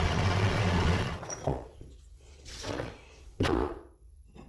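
Atlas metal lathe running steadily under its milling attachment, then shutting off a little over a second in. A few knocks follow, the loudest near the end.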